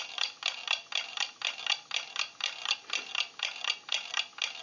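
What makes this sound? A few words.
clock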